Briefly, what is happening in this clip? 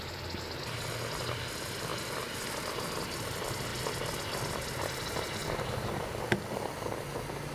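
Clinks and knocks of glass jars and spoons as spices and salt are added to a pressure cooker.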